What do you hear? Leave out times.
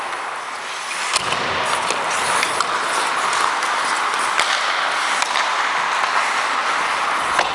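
Ice hockey play heard from a referee's helmet: a steady hiss of skate blades on the ice with scattered sharp clacks of sticks and puck.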